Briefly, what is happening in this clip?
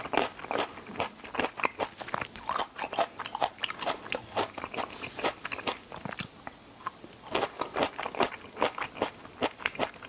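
Person chewing cherry tomatoes close to a clip-on microphone: a continuous run of many small bites, clicks and mouth smacks, with a few brief lulls.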